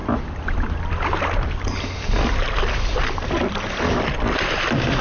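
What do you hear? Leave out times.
Hooked channel catfish thrashing and splashing at the surface beside the landing net, over a steady low wind rumble on the microphone.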